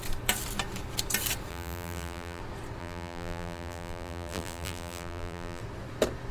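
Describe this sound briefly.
Metal fork clinking and scraping as fries are pushed off a foil-lined pan onto plates.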